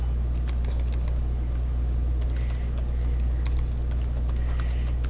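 Typing on a computer keyboard: a run of quick, irregular, faint keystrokes over a steady low hum.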